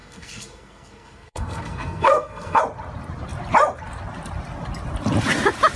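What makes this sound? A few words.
dog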